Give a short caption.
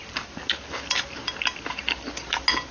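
A person eating rice and stir-fried mushrooms with chopsticks: chewing and biting, with sharp clicks of chopsticks against a porcelain bowl.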